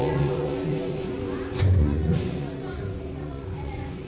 Inside the temple drums and bells, Traditional Festivals, Mazu (goddess), Binaural recordings, Zoom H6+ Soundman OKM II